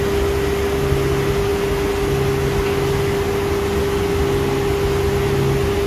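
A steady hum: one held tone over a background hiss.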